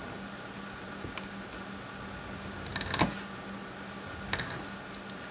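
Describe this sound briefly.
A hobby knife blade scoring lines into a small clear disc on a cutting mat.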